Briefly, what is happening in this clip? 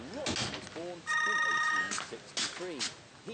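A phone ringing.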